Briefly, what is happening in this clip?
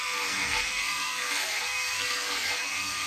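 Cordless electric hair clippers buzzing steadily as they are run through thick hair.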